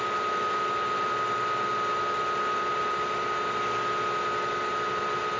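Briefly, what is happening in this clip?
Benchtop milling machine's spindle running steadily with a constant whine, a drill-chuck tool working a hole in a metal block.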